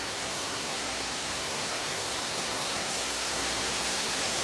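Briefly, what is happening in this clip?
Steady hiss of woodland outdoor ambience.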